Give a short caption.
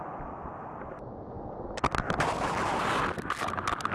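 Whitewater and waterfall rushing loudly, with water splashing over the kayaker and onto the camera.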